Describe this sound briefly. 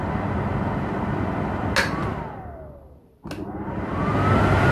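A four-wire cooker hood blower motor (K42RP2213) is run from its push-button switch block, a test of its new wiring.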